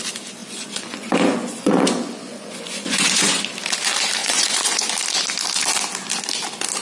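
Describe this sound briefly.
Plastic chocolate-bar wrappers crinkling and rubbing as they are handled, first in separate short rustles.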